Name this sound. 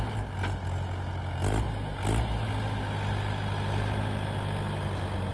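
tractor engine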